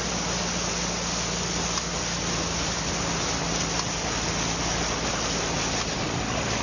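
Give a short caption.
A vehicle's engine runs steadily while it ploughs through deep floodwater. A constant rush and splash of water is thrown up by the front wheel.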